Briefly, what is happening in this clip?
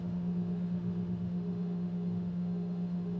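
A steady low background hum.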